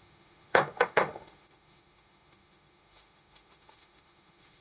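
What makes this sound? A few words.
tableware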